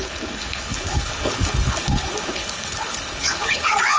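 Steady rain falling on a swimming pool and its wet paved deck, an even hiss, with a few low thumps on the microphone. Near the end a child's high voice calls out.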